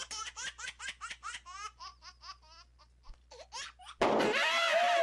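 A person laughing hard in quick, repeated bursts, about five a second, that trail off. About three and a half seconds in comes a sudden loud, drawn-out cry whose pitch falls slightly.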